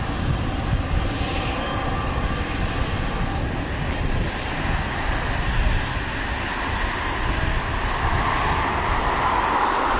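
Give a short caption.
Jet airliner engines running at an airport.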